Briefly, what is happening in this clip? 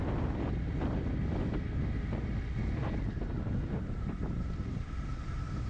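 Triumph Tiger 1200's three-cylinder engine running as the motorcycle is ridden, heavily buffeted by wind noise on the bike-mounted camera's microphone, with occasional short knocks.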